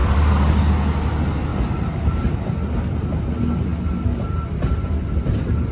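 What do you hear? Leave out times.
Passenger coaches of a train rolling past at close range, the wheels rattling and clicking over the rail joints.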